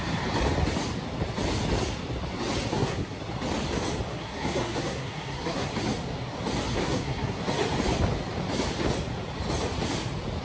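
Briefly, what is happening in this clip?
Long freight train of container wagons passing through a station at speed.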